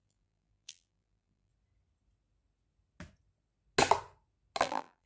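Sharp snaps from a fidget toy being flicked and swung. A faint one comes about a second in and another near three seconds, then three louder ones in quick succession near the end.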